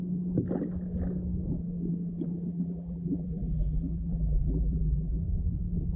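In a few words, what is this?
trolling motor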